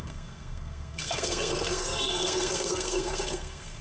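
Water poured from a cup into an aluminium pressure cooker of vegetables, a splashing pour starting about a second in and stopping near the end, over a steady low hum.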